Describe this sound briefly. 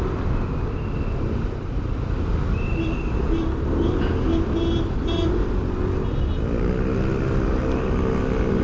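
Road travel noise: a steady rumble of vehicle and traffic noise while moving along the road.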